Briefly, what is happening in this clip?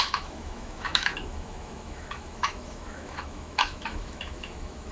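Light, scattered clicks and taps of a 1:24 diecast BMW i8 model car being handled and turned in the hand.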